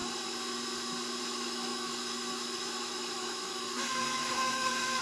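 KitchenAid stand mixer motor switching on and running steadily, its flat beater working flour into cookie dough in a steel bowl. The hum gets a little louder about four seconds in, and its whine dips slightly in pitch near the end.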